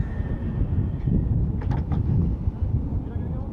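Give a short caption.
MH-139A Grey Wolf helicopter running on the ground, its twin turboshaft engines and turning rotors making a steady rumble.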